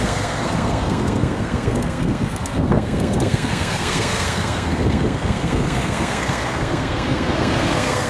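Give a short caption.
Steady road traffic noise: car engines and tyres running on the road.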